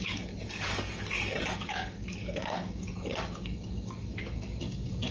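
A dog crunching and chewing a piece of crisp baked pork skin, with several sharp, irregular crunches in the first few seconds and fainter chewing after.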